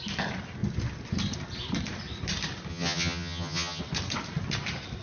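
Hoofbeats of a horse cantering on arena footing: a steady run of sharp knocks, several a second, in an uneven beat.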